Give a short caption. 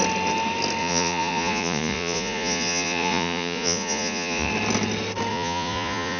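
Electric hand mixer running steadily, its beaters creaming butter and sugar, with a steady motor whine and scattered clicks of the beaters against the bowl.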